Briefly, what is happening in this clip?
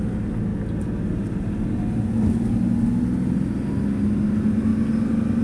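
Car engine heard from inside the cabin, running steadily with its pitch rising and falling as the revs change while the car pulls away.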